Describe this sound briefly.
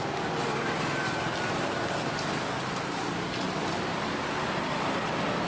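Beef skewers sizzling on a grill: a steady hiss with a few faint crackles.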